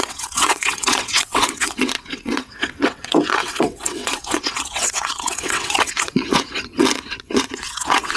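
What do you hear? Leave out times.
Close-miked crunching and chewing of sauce-coated Korean fried chicken (yangnyeom chicken).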